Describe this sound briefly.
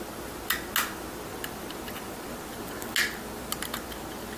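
Scattered sharp clicks and light taps as a spudger pries at an iPod Touch's screen bezel, working its small plastic clips loose. There are about half a dozen clicks.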